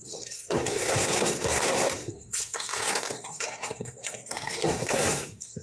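Clattering, knocking and rustling as goods are handled and packed into a tricycle sidecar, with a few sharp clinks and longer stretches of rustling.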